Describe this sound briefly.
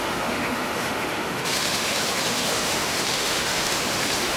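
Steady rain falling, an even hiss of drops on surfaces.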